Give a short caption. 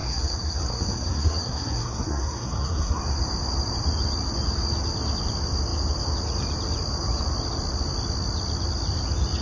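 Steady high-pitched insect chorus, a continuous trill, with a few faint short chirps scattered through it and a low rumble underneath.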